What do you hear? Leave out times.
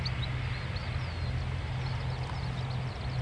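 Airliner engines running as a steady low hum.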